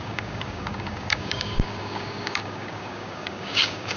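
A few light clicks and taps as a glass cavity slide is handled and set on a microscope's stage, with one sharp click about two seconds in and a brief rustle near the end.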